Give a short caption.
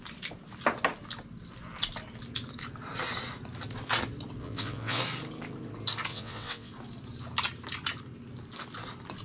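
Close-up eating sounds: chewing and mouth smacks as chicken and rice are eaten by hand.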